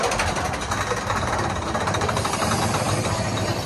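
Roller-coaster mine train running along its track with a rapid, even clatter that gives way to a steadier rumble after about two seconds.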